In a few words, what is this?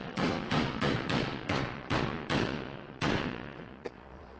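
hammer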